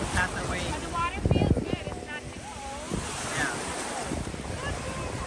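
Small ocean waves breaking and washing up the beach in shallow surf, with wind buffeting the microphone and a loud gust about one and a half seconds in.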